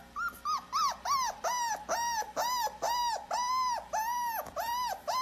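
Small black-and-white puppy giving a rapid run of high yelping cries, each rising and falling in pitch, about three a second, the cries growing slightly longer as it goes on.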